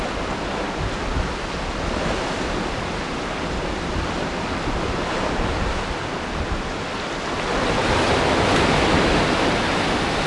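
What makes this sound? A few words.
ocean waves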